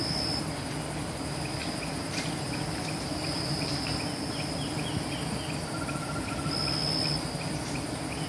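Forest insects buzzing in a faint, steady high drone that swells three times, with runs of short repeated chirps.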